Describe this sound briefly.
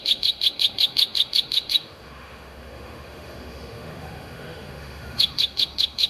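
Plain prinia (prenjak sawah) singing.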